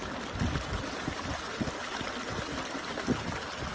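Small stream rushing and gurgling over rocks, a steady wash of water with irregular low surges.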